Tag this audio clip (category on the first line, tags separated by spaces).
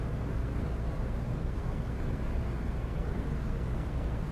Soundscapes > Urban
cars city